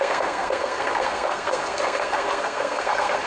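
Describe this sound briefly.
Steady, faint, fine patter of many tiny ticks, like falling wet snow landing on branches and surfaces.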